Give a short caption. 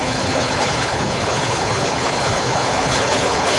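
KDE-16 railway crane rolling slowly along the track: a steady rumble of wheels on rails with a low engine hum.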